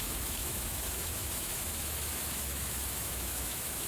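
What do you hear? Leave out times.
Steady outdoor city street ambience.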